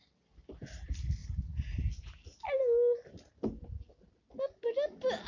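A child sliding belly-down on a plastic garden slide, making a low rumble for a second or two, followed by one short held vocal cry and, near the end, the child's voice again.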